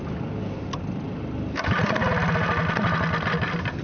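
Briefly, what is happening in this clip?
A minibike's small pull-start engine being cranked on its recoil cord.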